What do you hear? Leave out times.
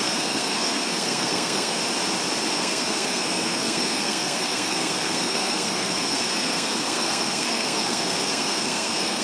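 Tall waterfall in heavy flow, pouring down stepped rock ledges into a pool: a loud, steady rush of falling water.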